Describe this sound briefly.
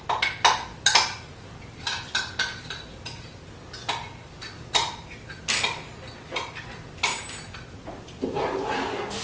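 Metal spoon clinking against a saucepan as Epsom salt is stirred into boiling water.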